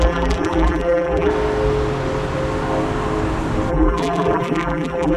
E. van Esbroeckstraat, Londerzeel, België - Church bells, cars passing by and a dog
Church bells, cars passing by and a dog
Recorded from rooftop window streetside.
ZOOM H6 XY mic 120° + compression added with Logic ProX